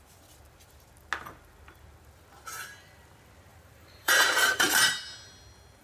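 A stainless-steel lid is set down onto a steel cooking pot to cover it. It clatters in two quick metal clinks about four seconds in and rings briefly. Two lighter knocks come earlier.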